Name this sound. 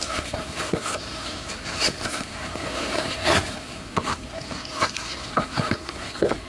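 hatchet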